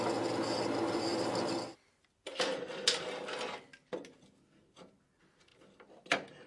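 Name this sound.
band saw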